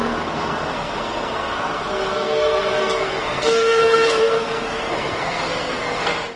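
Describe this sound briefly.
Manchester Metrolink T68 light rail tram running.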